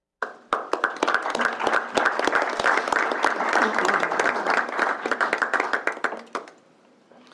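Applause from a room of people, starting just after the half-second mark and dying away after about six seconds.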